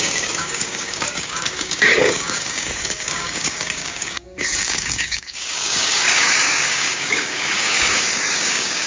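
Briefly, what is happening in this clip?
Mushrooms frying in hot oil: a steady, dense sizzle.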